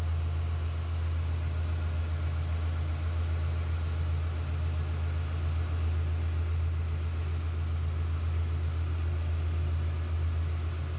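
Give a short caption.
Steady, loud low-pitched drone of ship engine-room machinery, unchanging throughout.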